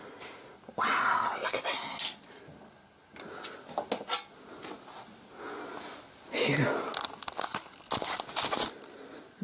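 Handling noise from a hatchet-smashed Blu-ray player: rustling and rattling of its broken plastic and metal casing as it is moved by hand. Near the end comes a quick run of sharp clicks and knocks.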